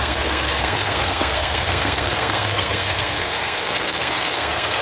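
Ground chicken, red bell pepper and tomatoes sizzling in oil in a wok, a steady crackling hiss, with a low hum under the first few seconds.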